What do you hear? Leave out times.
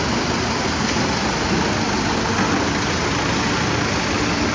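Heavy diesel engines of trucks and construction machinery running steadily, a dense engine noise with a low hum underneath.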